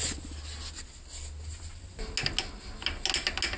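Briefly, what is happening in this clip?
Scattered metallic clicks and taps from hands working the jaws of a small metal lathe's four-jaw chuck, clamping and centring a pool cue shaft.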